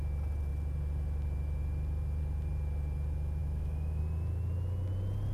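Cessna 182 Katmai's six-cylinder Continental IO-550 engine and propeller running steadily, heard inside the cabin, rising in pitch from about three and a half seconds in as power comes up for the takeoff roll.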